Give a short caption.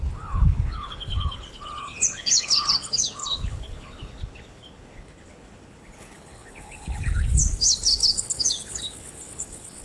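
Small songbirds singing outdoors.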